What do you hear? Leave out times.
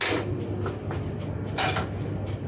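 Kitchenware being handled on a countertop.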